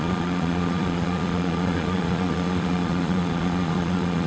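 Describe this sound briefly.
Cabin noise of a Bombardier CRJ700 taxiing, its rear-mounted jet engines at low power: a steady hum with a strong low drone and fainter higher tones over an even rush.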